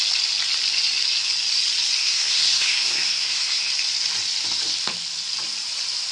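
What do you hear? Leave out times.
Masala-coated fish pieces shallow-frying in hot oil, a steady sizzle, with a spatula turning the pieces over in the pan.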